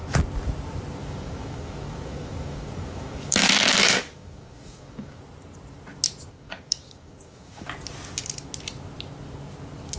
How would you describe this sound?
Sound effects > Objects / House appliances
Rolling 4 dice wooden floor
Rolling 4 dice on wooden floor repeatedly.
Boardgame, Dice, Rolling